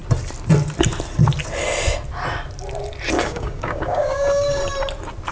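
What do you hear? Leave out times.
Close-up chewing and wet mouth sounds of someone eating rice and egg curry, with many small smacks and clicks.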